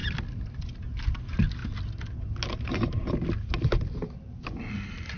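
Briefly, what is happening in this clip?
Scattered sharp knocks and clicks of a freshly landed crappie and fishing gear being handled aboard a boat.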